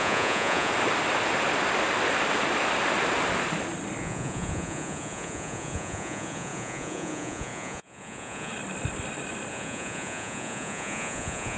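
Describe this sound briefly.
Outdoor location sound dominated by a steady rush of flowing river water.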